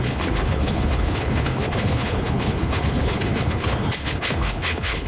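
Wire brush scrubbing the brake hose fitting on a rusty cast-iron brake caliper, a continuous rapid scratching that breaks into sharper, separate strokes in the last two seconds and stops shortly before the end, cleaning off dirt and rust before the hose is disconnected.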